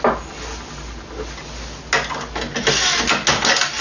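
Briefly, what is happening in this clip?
Irregular clusters of sharp clicks, knocks and rubbing as a 20-gauge shotshell hull is handled and worked through a MEC 600 Jr reloading press to crimp it over a slug, over a faint steady low hum.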